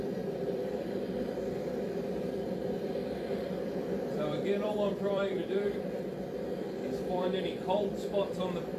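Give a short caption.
Forge running with a steady rushing noise while a 1084 high-carbon steel knife blade heats inside it toward its hardening temperature.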